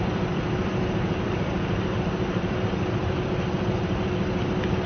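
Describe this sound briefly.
Diesel engines of two coupled shunting locomotives running at idle, a steady drone that holds the same pitch throughout.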